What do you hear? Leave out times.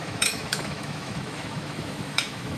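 Metal spoon clinking and scraping against a ceramic bowl as fruit salad is scooped out: about five sharp clinks with a brief ring, mostly in pairs, over a steady low hum.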